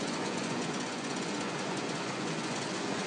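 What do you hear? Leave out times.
Small animal-feed pellet line running: a loud, steady machinery noise with a constant set of low hums, from the pellet mill and the belt conveyor carrying fresh feed pellets.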